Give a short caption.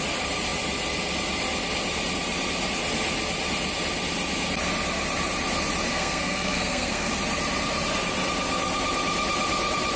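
ShaktiFarm paddy threshing machine running under load off a Sonalika DI 42 RX tractor.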